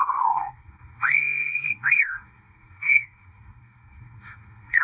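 Congo African grey parrot whistling: a long whistle that leaps up and slides down, a rising whistle held high, and a short up-and-down note, then about a second before the end a quick run of falling whistles, about four a second.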